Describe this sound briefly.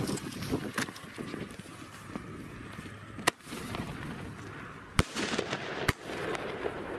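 Weco Poison 16-shot 19 mm firework battery firing.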